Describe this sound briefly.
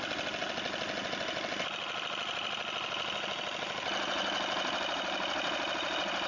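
Small 6 hp four-stroke outboard motor running steadily, its leg churning the water in a test barrel.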